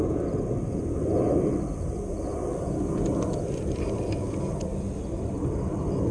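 Steady low rumble under the handling of a soft-plastic stick bait and a spinning rod and reel, with a few light clicks from the fishing gear between about two and a half and four and a half seconds in.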